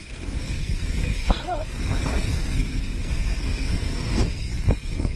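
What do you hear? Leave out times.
Mountain bike descending a dirt trail at speed, heard from a camera on the rider: wind buffeting the microphone and tyres on loose dirt, with sharp knocks from the bike over bumps and a steady high buzz.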